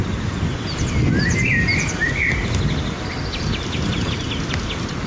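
Songbirds singing in spring woodland: a short warbling phrase about half a second in, then a quick run of thin high notes. Under it runs an uneven low rumble of wind on the microphone.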